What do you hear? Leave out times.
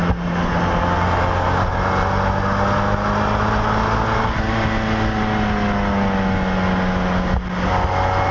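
Mazda MX-5 Miata NC's four-cylinder engine heard through a Flyin' Miata axle-back exhaust while driving, from inside the open cabin. The note rises and falls as the revs change.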